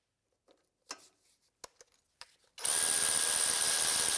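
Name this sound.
power ratchet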